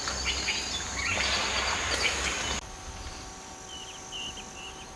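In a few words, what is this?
hippo, insects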